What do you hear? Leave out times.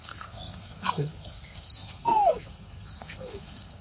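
A bird chirping repeatedly.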